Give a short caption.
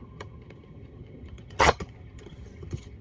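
Small clicks and taps of craft pieces being handled at a table.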